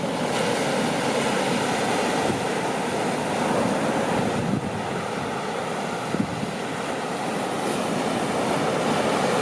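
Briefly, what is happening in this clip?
Sea surf breaking and washing up the beach, mixed with wind buffeting the microphone.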